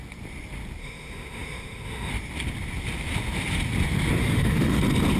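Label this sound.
footsteps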